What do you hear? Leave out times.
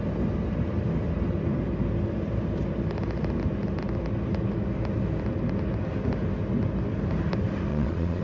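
Road noise heard from inside a moving car: a steady low rumble of engine and tyres, with a few light knocks.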